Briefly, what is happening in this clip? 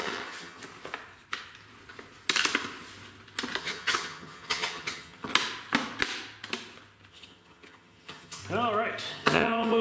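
Clear rigid plastic blister packaging of a hand wire stripper crackling and clicking as it is handled, in irregular sharp clicks.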